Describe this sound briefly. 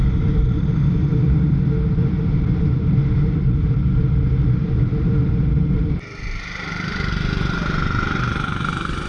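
Motorcycle engine running steadily at cruising speed, a constant rumble.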